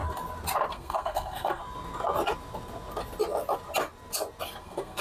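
Irregular series of sharp clicks and knocks from the plastic housing of an Epson L121 inkjet printer being handled and fitted back together as its cover is closed up after a repair.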